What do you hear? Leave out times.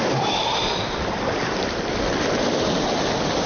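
Sea surf surging and washing against the rocks, with wind buffeting the microphone.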